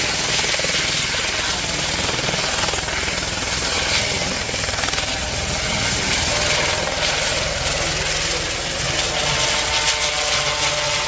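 Light helicopter with a ducted Fenestron tail rotor running at full power as it lifts off and climbs: a steady low rotor beat under a thin, high turbine whine.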